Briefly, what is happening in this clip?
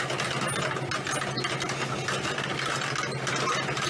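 Diesel engines of heavy piling-site machinery running steadily, a low hum under a dense, rapid clatter of knocks.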